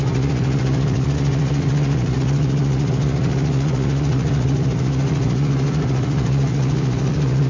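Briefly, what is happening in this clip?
Helicopter's engine and rotor heard from inside the cabin during lift-off and climb-out: a steady drone with a strong low hum that holds the same pitch and level throughout.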